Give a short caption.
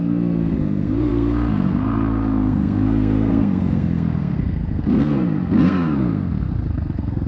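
Dirt bike engine heard from the rider's helmet, its pitch rising and falling with the throttle as it rides.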